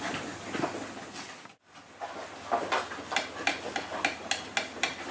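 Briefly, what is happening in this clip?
Puppies scrambling and playing on a hard floor, their claws and paws making a quick, uneven run of clicks and taps.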